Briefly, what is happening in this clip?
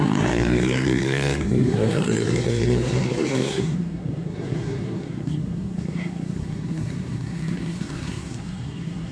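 Many small motorcycle engines running and moving off together, revving and passing close by.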